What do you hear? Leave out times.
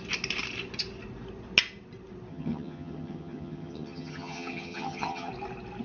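Screw cap twisted off a glass wine bottle, crackling as the seal breaks, with one sharp click as it comes free.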